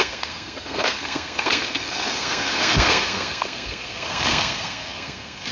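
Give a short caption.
An egrek (long-pole palm-harvesting sickle) cutting into an oil palm frond.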